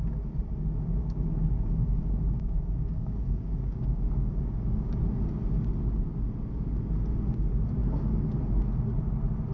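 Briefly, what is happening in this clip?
Car driving along a mountain road, heard from inside the cabin: a steady, low rumble of engine and tyre noise.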